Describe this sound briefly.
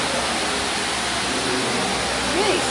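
Electric pedestal fan running, a loud steady rush of air noise.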